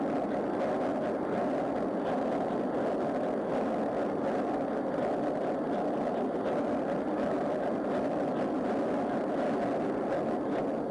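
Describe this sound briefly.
Burmeister & Wain K90GF slow-speed two-stroke marine diesel engine running at low speed after a piston replacement.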